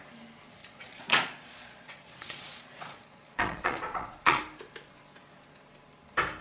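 Paper and cardstock being handled on a cutting mat: a few short rustles and light knocks, the loudest cluster about three and a half seconds in and another near the end.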